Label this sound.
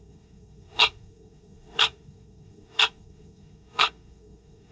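clock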